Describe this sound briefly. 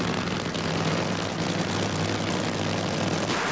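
Two supercharged nitromethane Funny Car V8 engines crackling at idle as they stage.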